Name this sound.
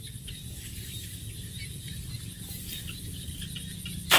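splash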